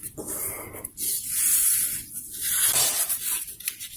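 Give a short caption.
Sheet of origami paper rustling and crackling as hands fold and crease it, in faint irregular bursts.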